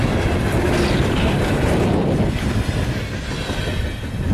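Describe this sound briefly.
Freight train coal cars rolling past, wheels clacking over the rail joints with some high wheel squeal.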